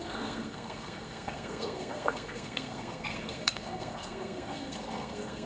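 Steady sound of running, trickling water with faint voices in the background, and a single sharp clink about three seconds in.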